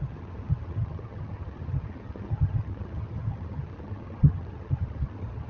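Irregular soft low thumps over a steady background hiss.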